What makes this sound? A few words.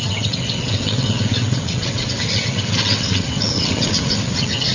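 birds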